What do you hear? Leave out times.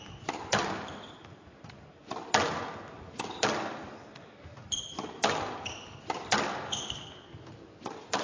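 Squash rally.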